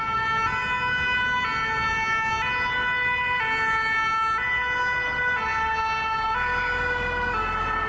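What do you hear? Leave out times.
Fire truck sirens.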